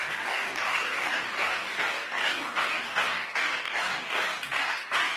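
Audience applause, a dense crackle of many hands clapping that, about halfway through, settles into rhythmic clapping in unison at about two to three claps a second.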